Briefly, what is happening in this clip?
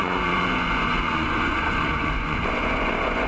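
Bandolero race car's small engine running hard at racing speed, heard from inside the cockpit.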